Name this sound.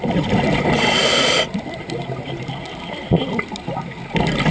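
scuba regulator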